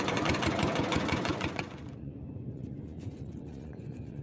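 Small fishing boat's engine running, with rapid clicking over the first two seconds; then the sound drops to a quieter low hum.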